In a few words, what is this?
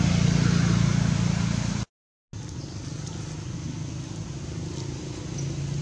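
vehicle engine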